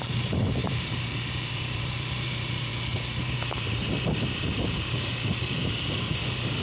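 Motor scooter's small engine running steadily at low riding speed, heard from the rider's seat with a steady hiss over it.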